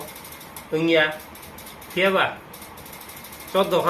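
A man speaking in a few short, halting phrases with pauses between them.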